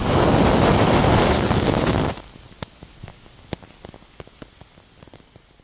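A torch wick catching from a lighter: a loud rush of hissing flame for about two and a half seconds, dropping suddenly to faint scattered crackles as the wick burns.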